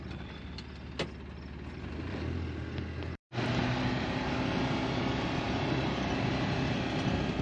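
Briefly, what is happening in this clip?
Side-by-side UTV's engine running as it drives along a dirt road, a steady drone with road and tyre noise.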